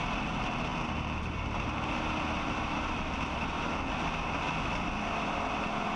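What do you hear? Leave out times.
Street stock race car's engine running hard at racing speed, heard from inside the car, its pitch rising and falling repeatedly with the throttle over a loud steady din of road and wind noise.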